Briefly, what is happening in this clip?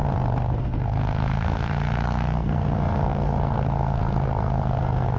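Harley-Davidson Road Glide's V-twin engine running at road speed. The engine note falls and climbs again a few times as the bike slows and picks up speed.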